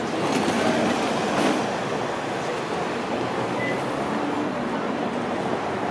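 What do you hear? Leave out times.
Melbourne Z3-class tram slowing to a stop close by.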